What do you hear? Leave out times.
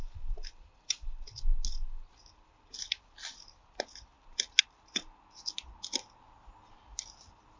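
Hand trowel digging and scraping through dry, compacted soil: irregular crunching scrapes, clicks and low thumps as the blade strikes and lifts the earth.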